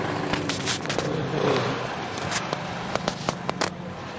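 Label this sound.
street traffic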